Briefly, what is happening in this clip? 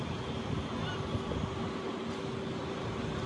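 Airport apron noise.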